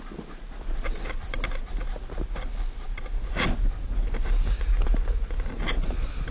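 Wind buffeting the microphone under scattered crackling and rustling of dry scrub. Two louder sharp snaps come about three and five and a half seconds in.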